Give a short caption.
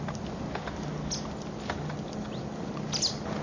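Grey-headed woodpecker pecking at a block of suet on a tree trunk.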